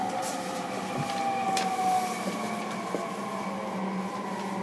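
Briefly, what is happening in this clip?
Cabin running sound of a JR East E231-series electric train: the VVVF inverter and traction motor whine, several tones gliding slowly down in pitch as the train slows, over steady wheel and rail rumble.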